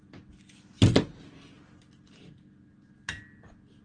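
A few clicks and knocks of tools and parts being handled on a workbench. The loudest is a double knock about a second in, and a sharp click with a brief ring comes about three seconds in.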